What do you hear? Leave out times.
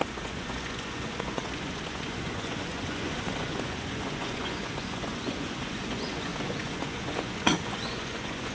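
Heavy rain falling steadily.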